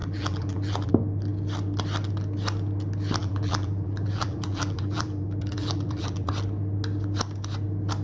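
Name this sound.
vegetable peeler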